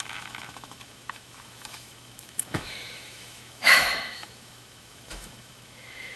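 Pause in a woman's monologue: low room tone with a few small mouth clicks, and one short, sharp breath through the nose about four seconds in.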